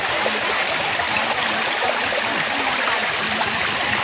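Shallow rocky stream running over stones: a steady rush of flowing water.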